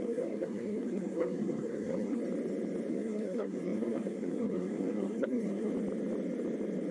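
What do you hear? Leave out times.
A single-cylinder 125 cc motorcycle ridden at a steady pace: its engine drone is heard through heavy, steady wind noise on the onboard microphone.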